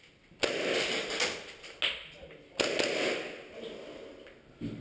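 Airsoft guns firing in a bare concrete room: a sharp crack less than a second in, another about two seconds in, and a quick pair about three seconds in, each ringing off the walls.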